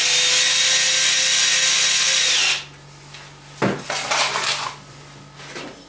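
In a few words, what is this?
power drill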